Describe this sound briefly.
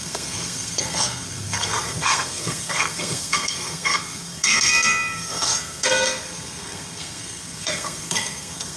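A metal spoon stirring and scraping thick egusi (ground melon seed) frying in tomato paste in an aluminium pot, over a steady sizzle.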